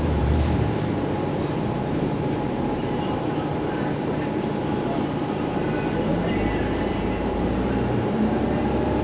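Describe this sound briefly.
Inside an Orion VII Next Generation hybrid-electric transit bus on the move: a steady whine and rumble from the drive and road.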